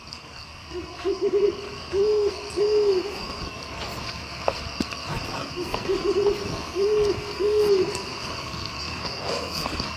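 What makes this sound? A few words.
owl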